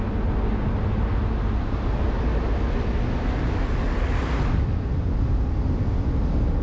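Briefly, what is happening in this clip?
Jeep driving along a road.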